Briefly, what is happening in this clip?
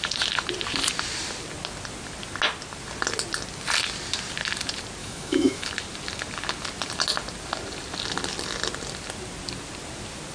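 Plastic piping bag crinkling and crackling in the hand as glossy slime is squeezed out of it, in irregular clusters of crisp clicks.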